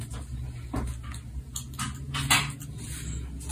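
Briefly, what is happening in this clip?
Pen writing on journal paper: soft scratching strokes and small taps.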